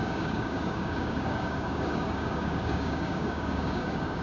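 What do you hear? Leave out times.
Electric express train running at about 110 km/h, heard from the driving cab: steady rolling and rail noise with a constant whine.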